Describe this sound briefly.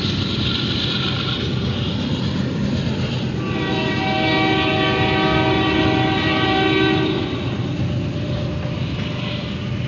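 Heavy freight train passing close by.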